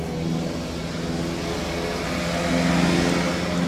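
Piper PA-46 single-engine propeller airplane flying overhead: a steady engine and propeller drone, with a rushing hiss that swells about two and a half seconds in as it comes closer.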